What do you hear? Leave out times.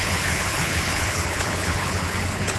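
Heavy truck's diesel engine running steadily at cruising speed, heard inside the cab as a low drone over tyre and road noise.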